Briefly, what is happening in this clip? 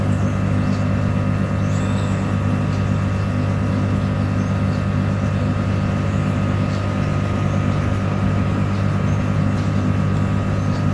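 Steady electric hum of aquarium equipment, an air pump or filter motor, with faint small ticks from bubbles in the tank.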